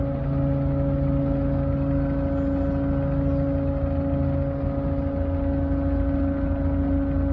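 A docked car ferry's diesel engines running steadily: a low rumble with a constant hum.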